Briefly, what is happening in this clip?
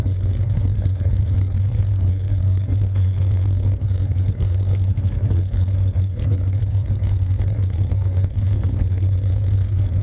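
Loud, steady low rumble of wind and road vibration picked up by a seat-post-mounted GoPro Hero 2 on a moving bicycle.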